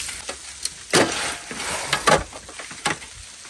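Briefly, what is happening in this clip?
A folding titanium wood stove being handled and set up: its thin metal parts and a rolled metal sheet rustle and scrape as they are drawn out and unrolled.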